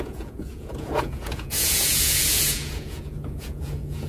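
Light rubbing and clicking of hands working among the plastic parts inside a car's stripped dashboard. A sharp hiss lasting about a second, starting and stopping abruptly, is the loudest sound.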